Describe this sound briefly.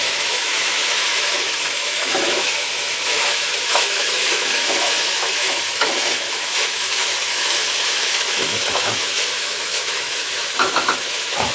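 Raw rice frying in hot oil with whole spices in a pot.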